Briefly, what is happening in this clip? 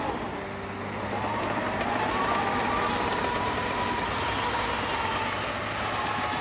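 Caterpillar 953D track loader's diesel engine running as the machine drives closer, with a whine that rises and falls in pitch over it.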